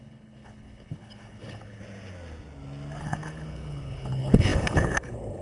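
Snowmobile engines running, growing louder with small rises and falls in pitch, with a brief loud rush of noise a little before the end.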